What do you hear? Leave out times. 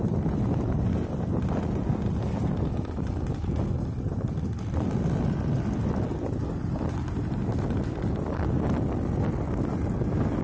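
Wind rushing over the microphone of a moving motor scooter, with the scooter's engine running steadily underneath.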